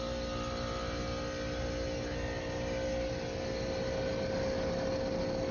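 Air-conditioning condensing unit running, its compressor humming steadily with a held tone and getting a little louder toward the end. The compressor has started and is running on a newly fitted dual run capacitor with a hard start kit, its start wire now reconnected.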